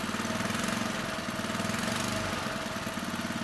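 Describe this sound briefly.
1968 Briggs & Stratton 2 hp single-cylinder flathead (L-head) engine running steadily on its own after a full rebuild.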